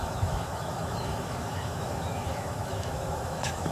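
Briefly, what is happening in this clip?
Open-air ambience: a steady low rumble, likely wind on the microphone.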